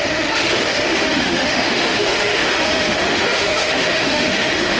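BNSF freight train's coal cars rolling past at close range: a loud, steady noise of steel wheels running on the rails, with a faint steady squeal from the wheels.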